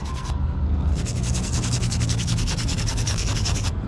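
A small stiff brush scrubbed rapidly back and forth over a crusted old coin, many quick strokes a second, pausing briefly about half a second in and then scrubbing steadily almost to the end.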